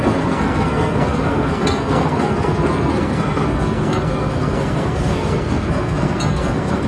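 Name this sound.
lathe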